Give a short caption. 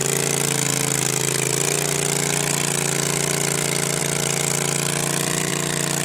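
Stock Cub Cadet garden tractor's engine running hard and steady under load as it drags a weight sled, its pitch holding nearly level with only slight wavering.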